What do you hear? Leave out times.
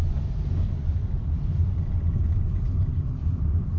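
Car driving, heard from inside the cabin: a steady low engine and road rumble.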